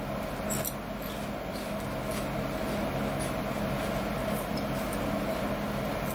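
Crunching and chewing of crisp seaweed-and-rice crackers, a dense, steady crunch with a few sharper clicks.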